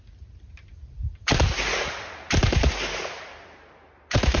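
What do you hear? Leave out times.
MAT-49 submachine gun, rechambered to 7.62×25mm Tokarev, firing four short bursts of automatic fire, each a quick string of a few shots with an echo trailing off after it.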